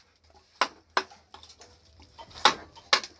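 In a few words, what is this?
mallet and chisel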